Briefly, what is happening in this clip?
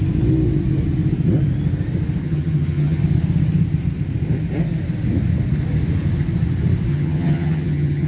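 A dense pack of motorcycles riding slowly past at parade pace, their engines making a continuous rumble. Now and then individual bikes rev, their pitch rising and falling.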